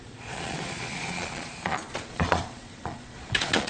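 Pencil drawn along a ruler on construction paper: a faint scratching stroke lasting about a second and a half, then several light knocks and taps as the wooden ruler is shifted and set down on the cutting mat.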